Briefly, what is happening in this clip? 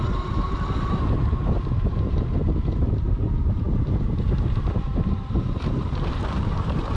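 Electric drive motor of a wheelchair's front-wheel power attachment whining.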